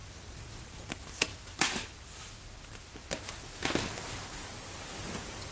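Playing-size tarot cards being laid down one after another on a wooden table: a handful of short taps and slaps of card on wood, over a low steady hum.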